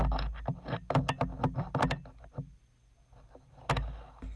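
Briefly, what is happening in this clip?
Steel quick-change lathe tool holder being handled and fitted on the tool post.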